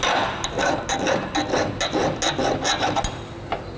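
Fine file rasping back and forth on the metal edge of a propshaft universal-joint yoke's cap bore, dressing out a burr left where the cross joint bottomed out on the cap. Quick short strokes, about four a second, ending with a sharp click near the end.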